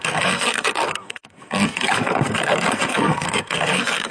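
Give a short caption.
Latex modelling balloon squeaking and rubbing against itself and the hands as it is twisted and pushed through a loop of the shape, in uneven spells broken by three brief silences.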